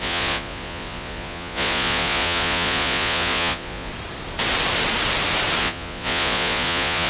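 Old television's static hiss, an even rushing noise that jumps between a louder and a quieter level several times, every second or two.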